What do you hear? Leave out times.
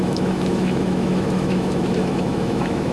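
Chewing and wet mouth clicks of someone eating a burger, over the steady hum of a car sitting with its engine running and the air blowing.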